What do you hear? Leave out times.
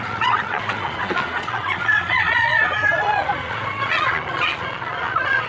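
A flock of chickens clucking and calling over one another.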